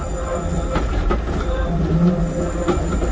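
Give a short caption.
Cab noise of a railcar running along the track, a steady low rumble with a faint engine hum.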